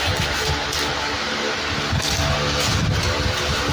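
A steady fan-like hum under soft, irregular thumps and scuffles of kittens pouncing and landing on a mattress while they chase a feather toy, with a few light clicks.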